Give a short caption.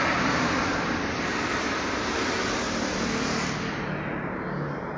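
Road traffic on a city street: a vehicle passing.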